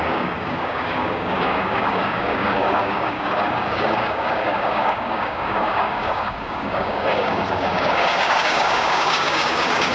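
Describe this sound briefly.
MiG-29 fighter's twin RD-33 turbofan engines, loud and continuous as the jet manoeuvres overhead, with the pitch sliding as it passes.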